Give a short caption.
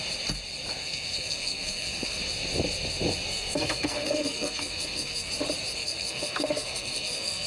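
Cicadas chirring steadily with a fine, even pulse.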